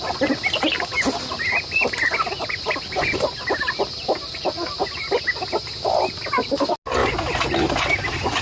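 A flock of free-ranging chickens clucking, many short clucks in quick succession. The sound drops out for a moment about six and a half seconds in, then the clucking goes on.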